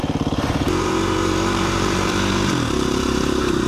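Single-cylinder four-stroke engine of a KTM 350 EXC-F dirt bike, chugging at low revs for about a second, then holding a steadier, higher note for about two seconds before dropping lower about two and a half seconds in.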